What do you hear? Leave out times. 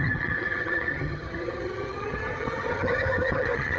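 Electric go-kart's motor whining, its pitch climbing as the kart accelerates and dropping away as it slows for corners, over and over. Loud low rumbles and knocks come and go over it.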